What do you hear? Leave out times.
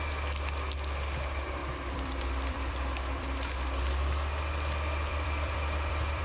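A thick fir log dragged through forest brush by a skidder's winch cable, branches cracking and snapping continuously, over a steady low drone from the LKT 81 Turbo skidder's winch and diesel engine.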